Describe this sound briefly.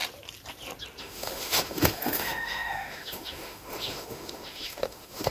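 Kangal dog biting and chewing a raw meaty leg bone: faint, scattered crunches and clicks of teeth on meat and bone.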